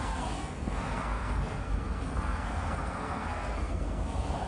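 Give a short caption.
Covered hopper cars of a manifest freight train rolling past close by: a steady loud rumble of wheels on rail.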